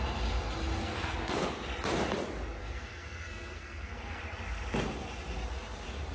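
Live stunt-show effects: a heavy, steady low rumble with four sharp bangs, the set's pyrotechnic blasts, about a third of a second, one, two and four and a half seconds in.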